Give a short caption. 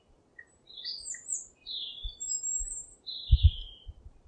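Small birds chirping and singing in quick, high chirps and trills that overlap.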